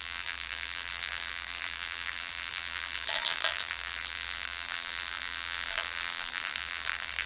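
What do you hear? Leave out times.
Frozen okra, just added to onions in hot oil in a wok, frying with a steady sizzle, with the scrapes and taps of a spatula as it is stirred.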